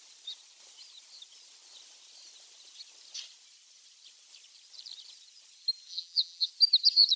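Horned lark (shore lark) singing: faint, scattered high chirps, then about six seconds in a loud, rapid twittering phrase of high tinkling notes.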